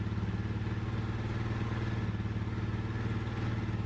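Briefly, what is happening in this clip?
Suzuki DR650's single-cylinder four-stroke engine idling steadily on its freshly rebuilt carburettor.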